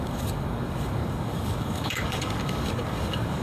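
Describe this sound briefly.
Handling noises as a bow is fastened to a mailbox: three short bursts of clicking and rustling.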